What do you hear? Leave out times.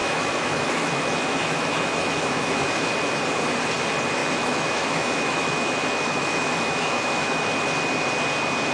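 Steady machine noise: a constant rushing hiss with a thin, high, unchanging whine over it.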